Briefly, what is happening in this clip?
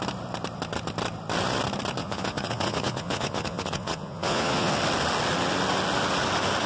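1918 Gnome rotary aircraft engine running on a test stand, spinning its propeller.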